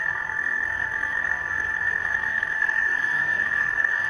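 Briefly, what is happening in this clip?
A chorus of frogs trilling.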